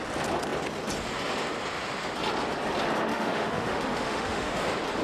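Freight train's autorack cars rolling past in reverse: a steady rolling noise of steel wheels on rail, with a few faint clicks from the wheels.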